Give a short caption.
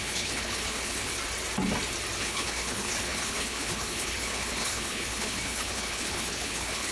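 Shower water running steadily in a tiled shower.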